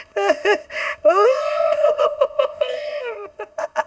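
A person laughing hard: quick high-pitched bursts with breathy gasps between them, and two long high squealing notes in the middle.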